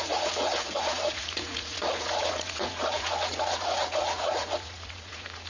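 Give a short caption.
Egg frying and sizzling in oil in a metal wok while a metal spatula stirs and breaks it up, scraping and knocking against the pan.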